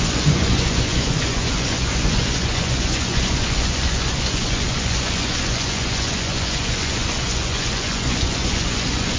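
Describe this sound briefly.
Steady heavy rain falling on a wet surface.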